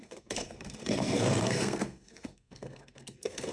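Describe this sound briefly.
Hands opening a cardboard shipping box: tearing, crinkling and rustling of cardboard and packing.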